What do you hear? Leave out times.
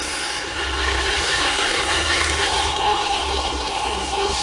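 Electric gear motors of a radio-controlled toy excavator whining as it works the boom, swings and drives its tracks, the pitch changing with each movement and stopping for a moment now and then.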